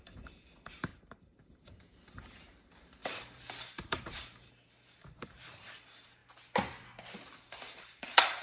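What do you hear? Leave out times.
Scattered light knocks and clicks of small objects being handled and set down on a kitchen counter.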